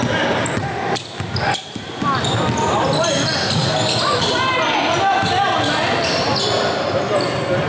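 Basketball game on an indoor hardwood court: a ball bouncing on the floor amid the shouts and chatter of players and spectators, echoing in the large gym.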